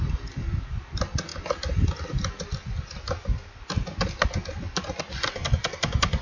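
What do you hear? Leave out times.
Typing on a computer keyboard.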